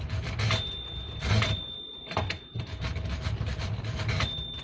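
Tiger hand-cranked pinwheel mechanical calculator being worked: the crank turns and the gears rasp and whir, with several sharp clacks as it cycles and the carriage shifts. The machine is dividing by repeated subtraction.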